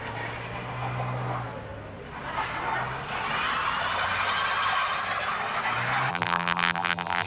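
A small car creeping over a packed-snow street, engine revving up and down twice. From about two and a half seconds in, a louder rushing tyre noise with a wavering whine joins it as the car comes close.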